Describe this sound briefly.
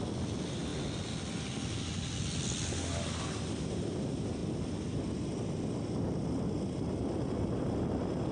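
Motorcycle riding along a road.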